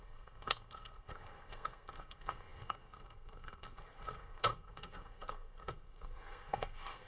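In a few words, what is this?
ratchet wrench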